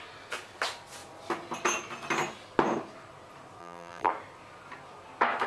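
Small cups and a teapot clinking and knocking on a tray and a table as they are set out, a run of sharp clinks and knocks, the loudest about two and a half seconds in.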